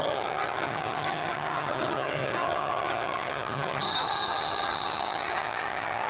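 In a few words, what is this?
basketball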